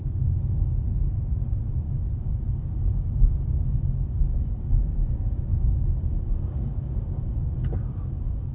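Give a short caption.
Steady low road rumble of a moving car, heard from inside the cabin as a dashcam picks it up.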